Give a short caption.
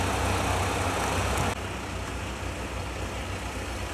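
KiHa 185 diesel railcar's engine idling while the railcar stands at a station platform: a steady low rumble with an even pulse.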